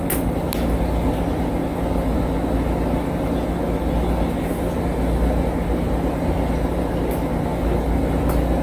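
A few small, sharp metal clicks, three close together about half a second in and some fainter ones later, as the parts of a disassembled Evva 3KS lock cylinder are handled, over a steady low room hum.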